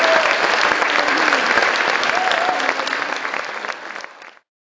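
Concert audience applauding steadily, with a few faint voices in it; the applause fades near the end and then cuts off abruptly to silence.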